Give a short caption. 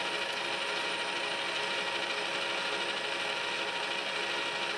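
Metal lathe taking a rough boring pass inside a metal tube.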